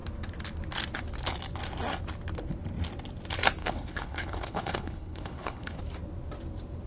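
Foil wrappers of 2020 Panini Mosaic football card packs being torn open and crinkled by hand. A dense run of quick crackles and rips lasts about five seconds, then thins out to a few faint rustles near the end.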